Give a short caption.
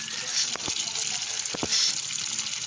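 Tomato and ground-meat spaghetti sauce cooking in a pan: a steady hiss of bubbling.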